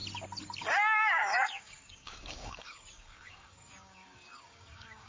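A black-backed jackal gives one loud, arching yelp about half a second in, the father jackal scolding a wild dog that has come close. Faint, high bird chirps follow.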